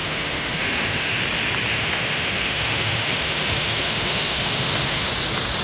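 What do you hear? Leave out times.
Steady hiss of rainfall.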